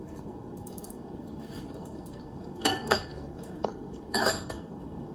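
Light clinks of cutlery against a ceramic plate: two short clinks about three and four and a half seconds in, with a small tick between them.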